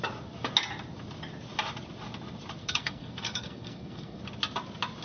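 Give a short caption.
Light clicks, taps and scrapes of the metal back cover of a CommScope Q3000 fiber chassis being slid into place and lined up by hand, over a steady low hum.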